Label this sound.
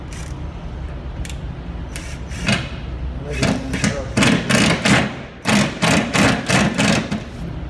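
cordless drill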